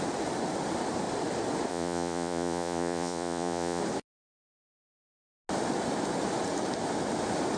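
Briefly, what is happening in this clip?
Water rushing steadily over a small waterfall and churning into white foam below, a dense even splashing.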